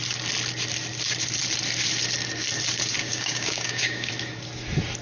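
Thin plastic wrapping crinkling and rustling as it is pulled off a phone charger, stopping about four and a half seconds in. A soft knock follows near the end.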